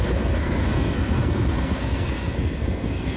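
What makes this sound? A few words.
freight train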